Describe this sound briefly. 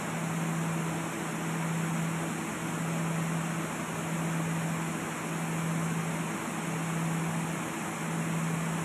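Seed cleaning and grading plant machinery running.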